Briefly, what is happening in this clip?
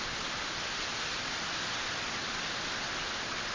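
Steady rain falling, an even hiss with no distinct drops or thunder standing out.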